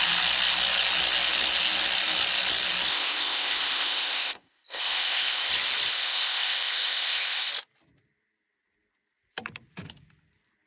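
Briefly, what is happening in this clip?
Cordless electric ratchet wrench running on a rusted bolt: two short blips.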